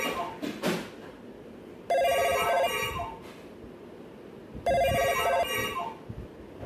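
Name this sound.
telephone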